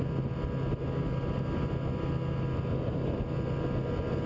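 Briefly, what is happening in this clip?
Snowmobile engine running under way, heard from on board the moving machine.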